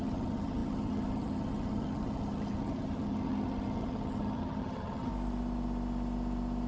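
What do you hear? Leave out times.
Engine running at a constant speed, a loud steady hum that does not rise or fall.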